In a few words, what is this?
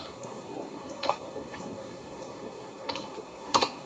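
computer keyboard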